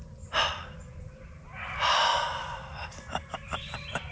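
A man breathing out hard, one short breath and then a longer, louder exhale about two seconds in, followed by a quick run of light clicks.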